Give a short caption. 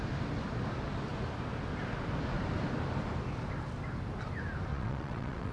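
Steady outdoor rush of wind and sea surf.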